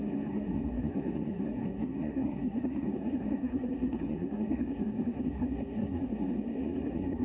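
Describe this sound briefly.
Midget race car's engine heard on board, running at low speed with its pitch rising and falling with the throttle.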